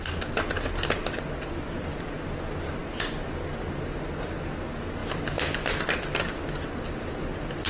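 Tarot cards being handled on a wooden table: scattered sharp clicks and snaps as cards are picked up and tapped down. There is a single click about two and a half seconds in and a quick cluster of them near six seconds, over a low steady hum.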